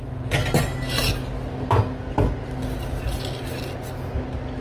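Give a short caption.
Stainless steel coffee bean bottle and metal dosing cup being handled: scattered metallic clinks and knocks.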